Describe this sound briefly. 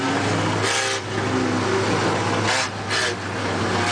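Engine of a light-truck class race pickup heard from inside the cab, running hard around the oval, its pitch rising and falling as it revs through the turns. Frequent short clatters and rattles sound over it.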